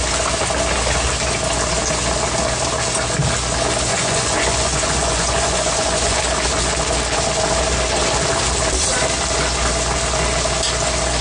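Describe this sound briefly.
Floured chicken legs and thighs deep-frying in a pot of avocado oil: a steady sizzling hiss with scattered crackles and pops, growing gradually louder as the oil bubbles up around the pieces.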